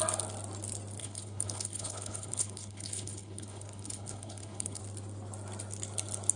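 Coarse salt being sprinkled over raw prawns in a glass baking dish: faint, irregular pattering ticks of grains landing, over a steady low hum.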